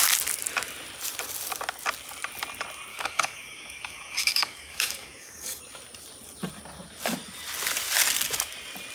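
Dry fallen leaves rustling and crunching while chainsaws and a plastic fuel can are handled on the ground, with scattered clicks and knocks. The loudest is a single sharp click about four and a half seconds in.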